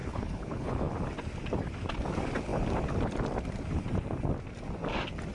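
Wind buffeting an action camera's microphone on a fast mountain-bike descent, over the rumble of tyres on rock and the frame and chain rattling with many small knocks. A short scrape-like hiss comes near the end.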